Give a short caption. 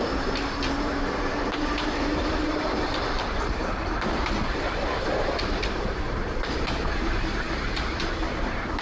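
Narrow-gauge tram running along its track, heard from on board.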